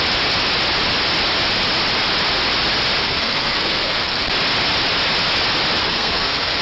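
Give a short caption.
Loud, unchanging static hiss filling the audio track.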